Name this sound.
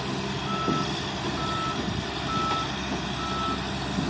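excavator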